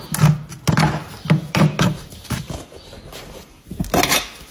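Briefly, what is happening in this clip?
Packed dirt and manure being scraped and picked out of a horse's hoof sole.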